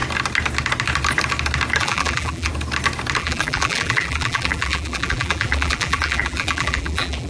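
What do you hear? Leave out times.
Typing on a mechanical keyboard with Cherry MX linear switches: a quick, steady stream of keystrokes with a few short pauses.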